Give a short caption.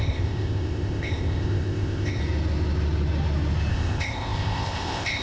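Amtrak train led by a P32AC-DM diesel locomotive pulling into the station.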